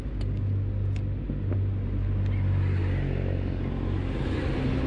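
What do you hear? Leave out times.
Steady low rumble of city road traffic around a stopped bicycle.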